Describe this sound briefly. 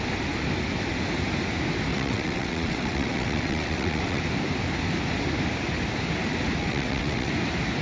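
Steady rush of flowing river water, an even unbroken noise.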